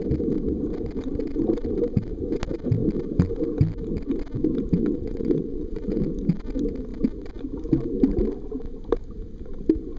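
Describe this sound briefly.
Muffled underwater rumbling and sloshing picked up by the microphone of a Kodak Playsport Z5 waterproof camera held underwater, with many scattered small clicks and crackles.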